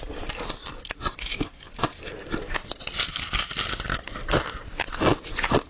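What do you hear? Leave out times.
Thin layered ice crunching as it is bitten and chewed, with crackling as flakes are snapped off the block by fingers. Dense, continuous crackle throughout.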